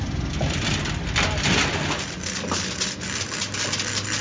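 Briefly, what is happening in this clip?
Metal knocks and clanks as a heavy truck trunnion bracket is handled in a steel cargo bed.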